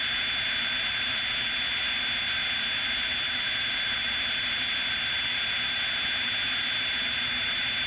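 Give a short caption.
Steady cabin noise of a Piper Cherokee light aircraft in flight: an even hiss with a thin high steady whine and almost no low rumble.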